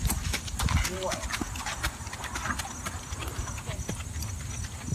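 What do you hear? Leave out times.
A horse's hooves on a gravel riding surface at a walk: an uneven run of crunching footfalls.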